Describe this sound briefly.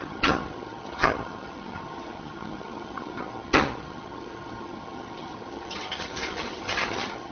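A room door opening and knocking shut.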